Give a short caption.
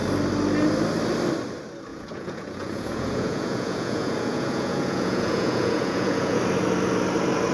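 JCB 3DX backhoe loader's diesel engine running steadily.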